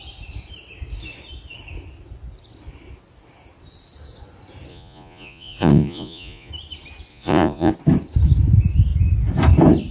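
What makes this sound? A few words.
wheelbarrow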